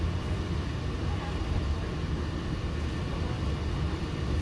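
Walt Disney World monorail running along its concrete beam, heard from inside the cabin: a steady low rumble that holds at an even level.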